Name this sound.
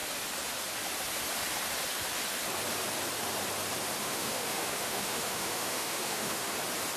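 running water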